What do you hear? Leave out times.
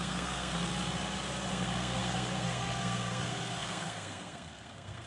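Kubota tractor's diesel engine running steadily while its front blade pushes a heap of dirt.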